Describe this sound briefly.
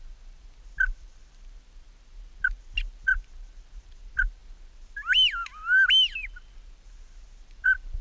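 Whistled duck calling.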